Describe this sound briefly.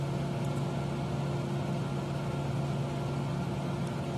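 A steady low hum with several faint, evenly held tones above it, unchanging throughout, and a few faint ticks scattered over it.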